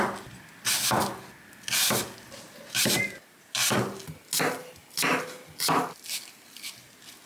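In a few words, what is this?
knife chopping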